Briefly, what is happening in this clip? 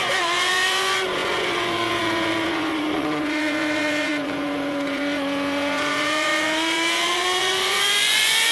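Honda CBX 1050 air-cooled inline-six engine heard from on board while being ridden hard on a track. The engine note falls and rises smoothly as the throttle is closed and opened, with quick blips of revs a few times during gear changes.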